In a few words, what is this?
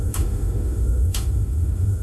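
electromagnet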